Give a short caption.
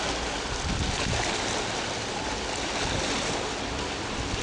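Wind hissing steadily over the microphone, with a couple of heavier low gusts buffeting it, over sea water washing against the rocks at the foot of the cliffs.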